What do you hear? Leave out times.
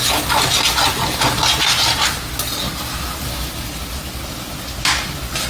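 A spatula stirs and scrapes through a wet jackfruit curry in a frying pan over a low sizzle.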